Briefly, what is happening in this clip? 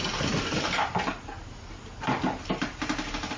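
Clockwork motor of a Rat Race wind-up toy rat whirring steadily as it runs across a hardwood floor.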